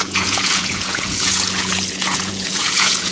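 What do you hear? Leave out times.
Pond water splashing and trickling as waders pull a fishing net and lift dripping water-hyacinth clumps out of the water, with many small splashes. A steady low hum runs underneath.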